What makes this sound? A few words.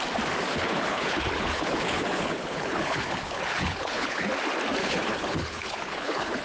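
river water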